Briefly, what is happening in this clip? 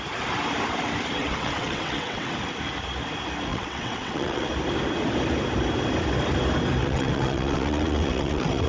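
SRT Red Line electric train running slowly into the station, its running noise growing steadily louder as it approaches.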